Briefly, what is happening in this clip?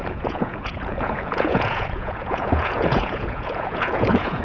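Swimmer's strokes splashing and sloshing through choppy sea water, heard right at the water's surface, with repeated short splashes.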